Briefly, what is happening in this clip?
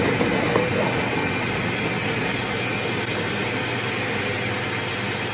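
Ninja blender motor running steadily at speed, a whirring hiss with a low hum, its blades cutting cold butter into flour for a pie crust.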